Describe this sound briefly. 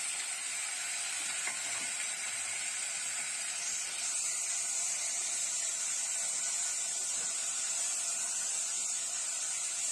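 Diced potatoes frying in hot oil in a kadhai.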